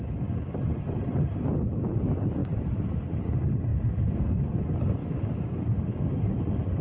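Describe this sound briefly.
Steady low rumble of a vehicle moving along a road, heard from on board.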